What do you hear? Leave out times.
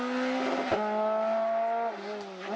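Rally car's engine accelerating hard away up the road.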